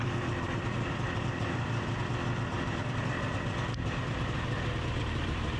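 Arctic Cat Crossfire 800 HO snowmobile's two-stroke twin idling steadily, running on a newly fitted fuel pump and regulator assembly.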